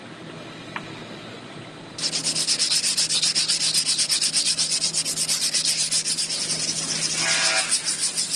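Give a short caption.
Body filler on a quarter panel being hand-sanded with sandpaper and a sanding block.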